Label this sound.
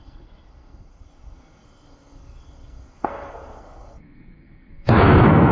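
rifle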